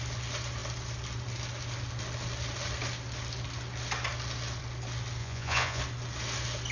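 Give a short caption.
Plastic bag wrapping rustling and crinkling as it is handled and worked off a boxed device.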